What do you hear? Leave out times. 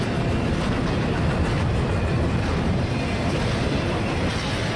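Double-stack intermodal freight train's container well cars rolling past close by: a steady, loud rumble of steel wheels on rail.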